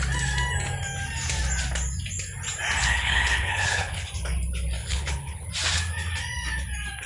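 Roosters crowing several times, the longest crow about two and a half seconds in, over a low rumble on the microphone.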